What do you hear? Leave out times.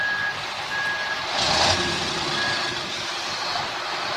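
Heavy diesel engines running and revving under load while a truck mired in mud is towed out.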